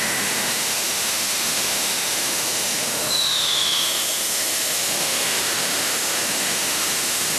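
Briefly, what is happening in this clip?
Steady hiss of industrial machinery.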